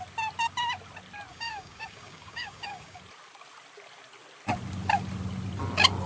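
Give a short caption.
Lure recording for perentie monitor lizards.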